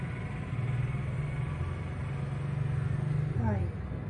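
A steady low rumble, like an engine idling, runs throughout, with a voice saying a single letter just before the end.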